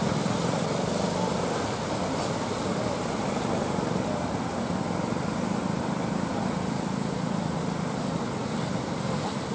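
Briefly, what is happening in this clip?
Steady rumble of breaking surf mixed with the low drone of wooden fishing boats' engines as they come in through the waves.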